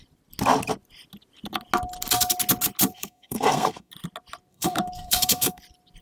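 Powered screwdriver running in reverse in three short bursts, each a rapid hammering clatter over a steady whine, backing out the Phillips screws of an e-bike rear hub motor's cover. Short scrapes and handling noises fall between the bursts.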